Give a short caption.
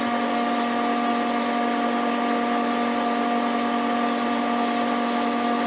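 Metal-turning lathe running steadily, with an even, unchanging hum of several held tones.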